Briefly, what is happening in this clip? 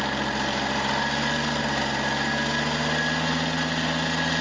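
Kubota BX compact tractor's diesel engine cranked on its starter after running out of fuel.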